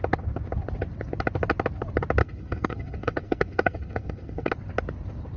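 Two hens' beaks pecking rapidly at chia seeds in a clear plastic basin: quick, irregular hard taps on the plastic, several a second, thickest in the middle of the stretch.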